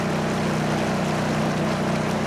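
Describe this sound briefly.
Small outboard motor on a boat running at a steady speed: a constant drone that does not change in pitch.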